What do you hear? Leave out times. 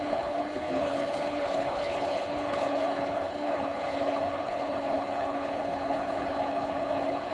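Hand-held stick blender running continuously in a beaker of soya milk while sunflower oil is poured in slowly, emulsifying it into a thickening vegan mayonnaise.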